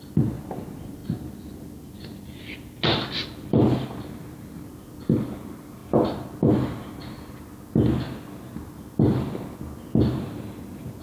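A plastic rolling pin rolling fondant thin on a silicone mat on a table, with repeated dull knocks about once a second at an uneven pace as the pin and hands work the fondant.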